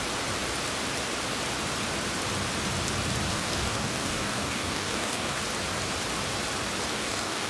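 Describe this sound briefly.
Steady rain falling hard during a thunderstorm.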